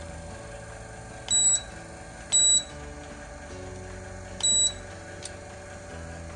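Handheld infrared thermometer gun beeping three times, short high beeps as it takes temperature readings of a DTF transfer on the curing belt. Under the beeps runs the steady hum of the infrared curing tunnel.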